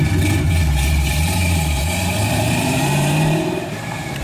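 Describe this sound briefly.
The 350 cubic-inch V8 of a 1967 Chevrolet Camaro RS/SS resto-mod runs as the car pulls away.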